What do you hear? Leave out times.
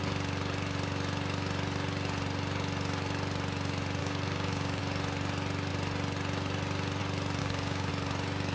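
A push lawn mower's small single-cylinder engine runs steadily at an even speed while burning gasoline mixed with black powder.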